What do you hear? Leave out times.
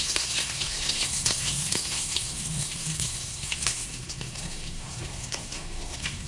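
Whole spices (cloves, cinnamon, cardamom) sizzling in hot ghee and oil in a steel pot.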